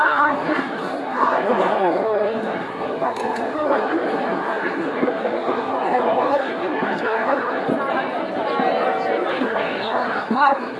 Ob. Königsstraße, Kassel, Germany - A postcard from Kassel
Tascam DR-05 + Soundman OKM I
Hessen, Deutschland, 7 August 2022